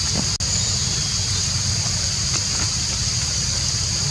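Insects buzzing in a steady high chorus over a low rumble. The sound cuts out for an instant about half a second in.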